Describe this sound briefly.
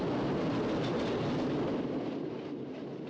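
Cold mountain spring water gushing from an open tap, a loud steady rushing and splashing, close to the microphone.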